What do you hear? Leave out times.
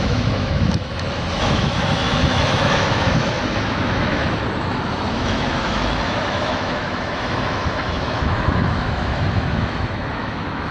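The Detroit Diesel DD15 inline-six diesel engine of a 2013 Freightliner Cascadia semi truck running steadily, with an uneven low rumble throughout.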